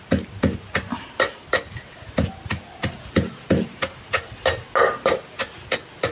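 Wooden pestle pounding roasted dried chilies in a mortar, grinding them into chili powder: steady knocks about three a second, with two heavier strokes about four and a half seconds in.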